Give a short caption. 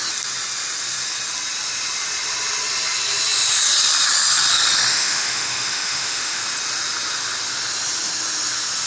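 H0-scale model train of Piko locomotives hauling open coal wagons running round the track.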